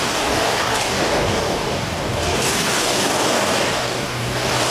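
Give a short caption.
Small sea waves breaking and washing up a sandy beach.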